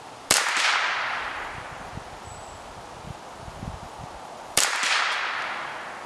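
Two shots from a Ruger 10/22 .22 LR semi-automatic rifle, about four seconds apart, each followed by an echo that fades over about a second and a half. A few faint low knocks come between the shots.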